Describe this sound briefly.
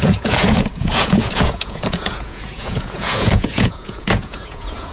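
White Naturehike plastic folding storage crates being handled and pushed into a car boot: irregular knocks and clunks of hard plastic against plastic and the boot floor.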